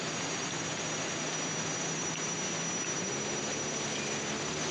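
Steady rush of river water, an even hiss that does not change.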